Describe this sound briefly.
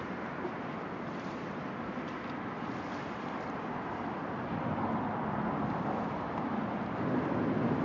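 Freight train hauled by a JR Freight EF210 electric locomotive running over a railway bridge, a dense rumble of wheels on rails.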